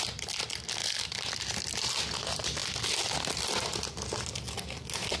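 A trading-card pack's wrapper crinkling and tearing as it is opened by hand, in a dense run of irregular crackles that dies away near the end.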